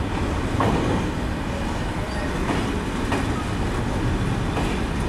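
Freight train of container flat wagons rolling past close by: a steady rumble with a few irregular knocks as the wheels cross rail joints.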